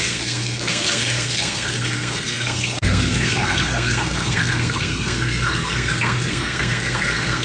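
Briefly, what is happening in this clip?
Tap water poured from a plastic pitcher, splashing into a half-drained aquarium as the tank is refilled after a water change, with a low steady hum underneath.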